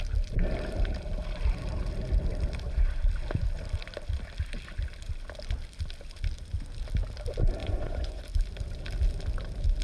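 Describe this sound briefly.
Water heard through an underwater camera.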